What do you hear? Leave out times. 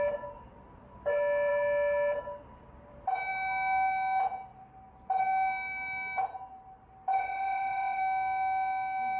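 Cruise ship's general emergency alarm signal.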